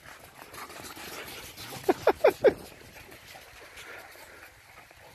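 Border collie giving four quick, high play barks in a row, each dropping in pitch, about one and a half seconds in, while the dogs rough-house.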